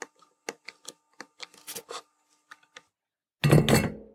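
Soldering iron tip and solder wire tapping on the PCB's pads, light clicks several times a second as solder is placed on each pad pair. About three and a half seconds in comes a loud thump, then a smaller one, as the board is handled and turned around.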